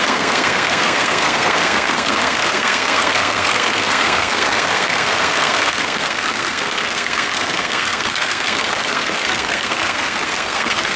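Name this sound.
rain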